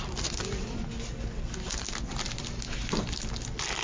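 Plastic wrap on a pack of trading-card sleeves crinkling as it is handled and opened: a scatter of small crackles, louder just before the end.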